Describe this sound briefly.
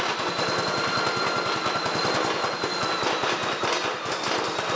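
Small petrol engine running steadily with a fast, even beat, belt-driving a Fisher & Paykel Smart Drive washing-machine motor used as a generator. Over it are a steady high whine and the crackle of an electric arc drawn from the generator's output onto a tin can.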